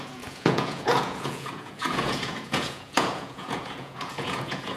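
Plastic alphabet block knocking and scraping on a hard floor as a puppy noses and chews it, with several sharp knocks.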